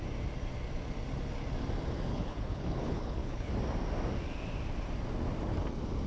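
Steady wind rush and road noise from a Honda NX4 Falcon motorcycle travelling at road speed, with the engine running underneath.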